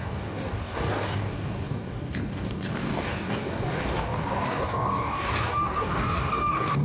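Wind on the microphone and small waves at the water's edge, with a distant motor whine rising in pitch over the second half and a lower steady engine hum coming in near the end.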